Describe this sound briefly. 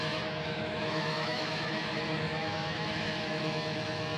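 Chainsaw-like revving sample running steadily in a dark psytrance track, over a held droning pitch.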